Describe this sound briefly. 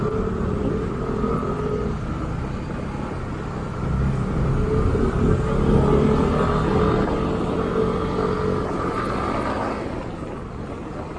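Motorcycle engine running on the road over a steady rushing noise, its pitch climbing and dropping several times as it speeds up and eases off.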